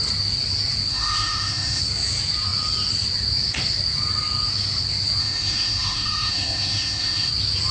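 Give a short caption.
Steady high-pitched chorus of insects.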